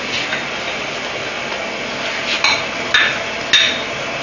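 Kitchenware clinking three times, about half a second apart, each with a brief ring.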